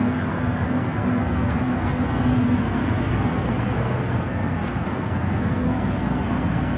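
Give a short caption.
Diesel engines of heavy construction machinery (excavators and dump trucks) running steadily as an excavator loads gravel.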